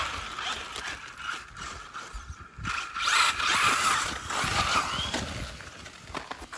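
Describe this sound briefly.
Brushless electric motor and gear drivetrain of an RC monster truck whining as it drives on two Milwaukee M12 batteries wired in parallel. The whine rises and falls as the truck speeds up and slows, over the noise of its tyres on ice and snow.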